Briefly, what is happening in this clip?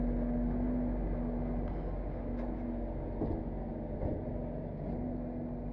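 Scania truck engine running steadily while its walking-floor trailer discharges its load onto a pile, with a strong steady hum that slowly gets quieter.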